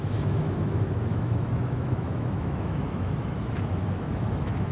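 Steady city street traffic noise: a low, even rumble of road vehicles.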